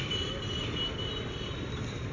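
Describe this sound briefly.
Steady low street rumble, with voices in the background.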